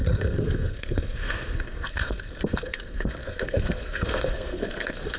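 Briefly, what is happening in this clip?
Underwater sound from a camera housing on a night dive: a muffled low rumble with frequent sharp clicks and knocks, and bubbles.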